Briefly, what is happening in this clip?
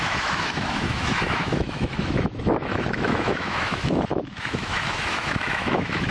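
Wind rushing over the microphone of a skier going downhill, with the hiss and scrape of skis on snow. The noise comes in uneven surges.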